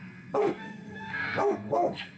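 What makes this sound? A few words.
dog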